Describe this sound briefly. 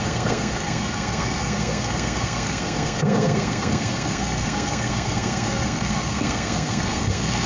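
Andouille sausage and a chicken-stock and tomato-paste sauce simmering in a skillet, a steady low sizzle and bubble.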